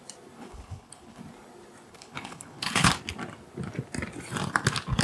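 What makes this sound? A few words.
plastic bag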